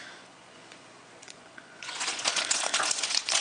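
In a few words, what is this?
plastic bag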